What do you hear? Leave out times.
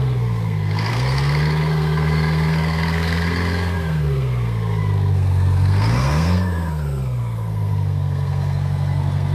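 Detroit Diesel 4-71 two-stroke four-cylinder diesel running on its first start in about 15 years. It idles steadily.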